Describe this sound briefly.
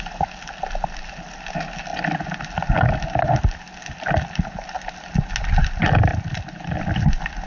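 Underwater sound heard through a camera's waterproof housing.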